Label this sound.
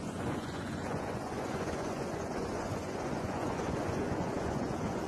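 helicopter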